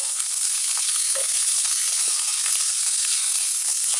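Sliced shallots sizzling steadily in hot oil in an earthenware pot, stirred with a wooden spatula, with a few light knocks of the spatula against the pot.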